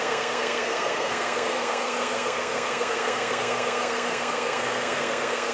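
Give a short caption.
Hair dryer blowing steadily with a hum, heating the iPad's screen to soften its adhesive.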